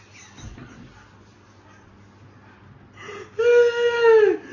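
A woman's long, high-pitched whining groan of exasperation, about a second long, starting three and a half seconds in after a quiet stretch and dropping in pitch as it ends.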